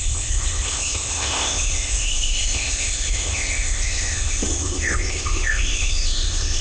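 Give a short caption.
Forest ambience: many short bird chirps and whistles scattered over a steady high-pitched insect drone, with a low steady hum underneath.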